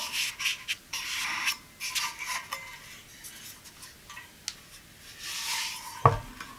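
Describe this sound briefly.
Black metal wire coffee pod carousel handled by hand, its wire rings clinking and rubbing.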